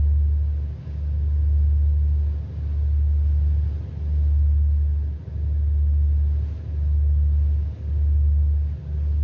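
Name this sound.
boat engine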